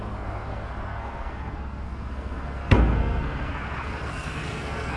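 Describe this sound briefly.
Street traffic noise: vehicle engines running and passing in a steady wash.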